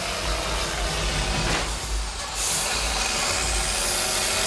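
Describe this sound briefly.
Several school bus engines revving and running hard, rising and falling in pitch as the buses drive and ram one another.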